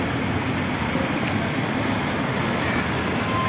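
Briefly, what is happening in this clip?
City street traffic on a wet road: a steady wash of car engines and tyre noise.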